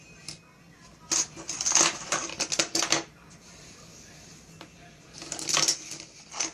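Eyeglasses clattering and skidding on a desktop as a kitten bats them around: two bouts of quick rattling clicks, the first about a second in and the second near the end.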